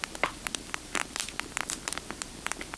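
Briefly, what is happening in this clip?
Wood campfire crackling, with irregular sharp pops.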